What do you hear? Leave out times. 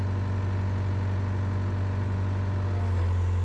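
Yanmar mini excavator's diesel engine running under throttle while its hydraulic pump loads against dead-ended test hoses. Its note and hiss shift each time the travel lever is worked.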